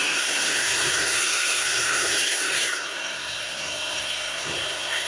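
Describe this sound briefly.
Electric angle grinder with a cut-off disc cutting through a metal tube, a loud steady whine with grinding noise as the disc bites.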